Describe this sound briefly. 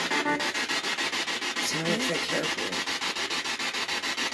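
Ghost-hunting spirit box sweeping through radio stations: static chopped into fast, even pulses.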